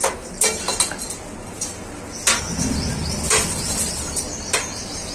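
An Alexandrine parakeet bathing in a shallow steel plate of water: a scatter of sharp little splashes and taps, then from about halfway a steadier low splashing rustle as it ruffles and flaps its wet wings in the water.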